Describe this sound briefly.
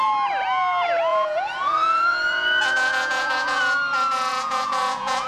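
Several fire engine sirens sounding at once, fast yelping sweeps overlapping slower rising and falling wails. Loud horn blasts cut in a few times.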